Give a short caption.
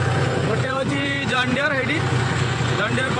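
John Deere tractor's diesel engine running steadily with a continuous low drone, heard from on board the tractor.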